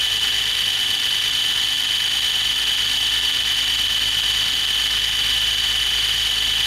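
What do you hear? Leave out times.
Align T-Rex 700E electric RC helicopter in flight, heard from its onboard camera: a steady, high-pitched motor and drivetrain whine with rotor hum.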